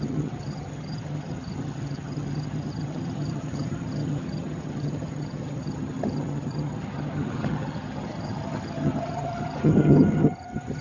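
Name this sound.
warning siren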